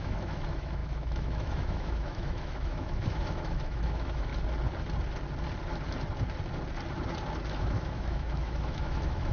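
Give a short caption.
Steady low rumble of a 2018 Ford Transit 250 van's engine and tyres on a wet road, heard from inside the cabin while driving.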